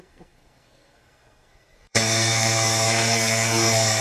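A few faint clicks of handling a plastic cup, then, about halfway through, an orbital sander cuts in suddenly and runs steadily against a car bumper's painted plastic, a loud hum with a hiss over it.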